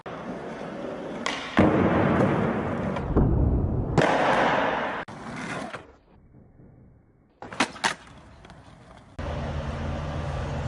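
Skateboard sounds from several short clips cut together: wheels rolling and scraping on concrete, and sharp clacks of the board striking the ground. The clacks come about one and a half seconds in, about three and a half seconds in, and as a quick pair about seven and a half seconds in. The sound changes abruptly at each cut.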